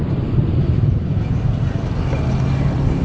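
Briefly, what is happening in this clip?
Steady low rumble of road traffic.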